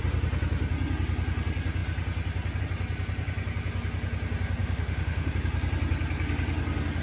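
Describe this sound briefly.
Suzuki Boulevard 400's carbureted 399 cc liquid-cooled V-twin idling steadily, a low even rumble with a rapid, regular firing beat and no revs.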